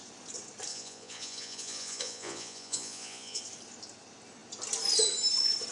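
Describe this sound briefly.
Tap water running onto a metal cooking pot in a stainless steel sink as the pot is rinsed and scrubbed.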